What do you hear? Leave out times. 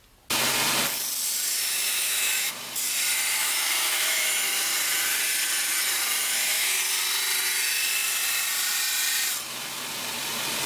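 A marker scratching in short strokes along a steel blade.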